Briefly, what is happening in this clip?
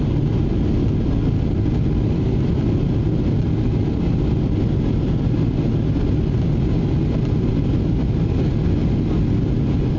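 Boeing 777-300ER's GE90-115B engines at takeoff thrust, heard inside the cabin over the wing: a steady low rumble through the takeoff roll and lift-off.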